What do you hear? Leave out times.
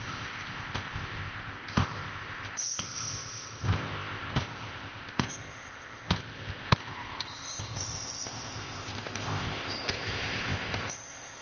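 A basketball dribbled and bounced on a hardwood gym floor, many sharp bounces throughout, with sneakers repeatedly squeaking in short high squeals as the players cut and change direction.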